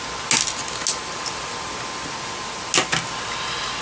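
Sprue cutters snipping plastic kit parts off a polystyrene sprue: three sharp clicks, about half a second in, about a second in and about three seconds in, the last followed by a couple of smaller ticks.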